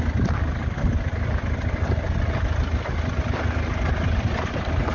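Kia Sportage's 1.7-litre turbo-diesel engine idling steadily, a low hum, with a few short knocks.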